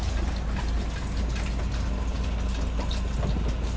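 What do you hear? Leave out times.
Steady rain, with many scattered drops ticking irregularly on nearby surfaces over a steady low rumble.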